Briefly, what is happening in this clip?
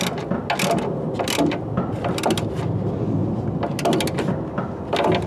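Ratchet wrench clicking as the nut of a new anti-roll bar link is tightened.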